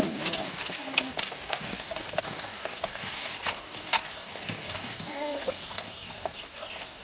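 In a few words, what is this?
pigeon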